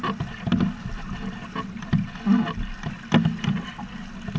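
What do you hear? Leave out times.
Water rushing and slapping against a Buccaneer 18 sailboat's hull as it sails, heavy in the low end, with frequent irregular knocks and thumps from waves hitting the bow.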